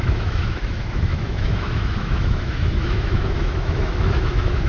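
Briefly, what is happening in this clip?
Wind rushing over a helmet-mounted GoPro microphone during a downhill ski run, a steady low rumble, with the hiss of skis sliding and scraping on snow.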